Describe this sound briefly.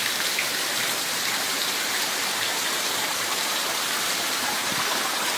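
Heavy rain pouring steadily.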